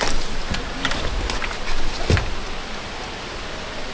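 Irregular light snaps and crackles of dry reeds and twigs being brushed past, with soft footsteps in mud; several small clicks in the first two and a half seconds, thinning out near the end.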